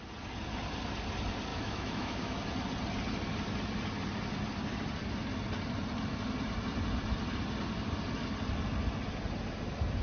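Chevrolet Silverado 1500 pickup's engine idling, a steady low rumble.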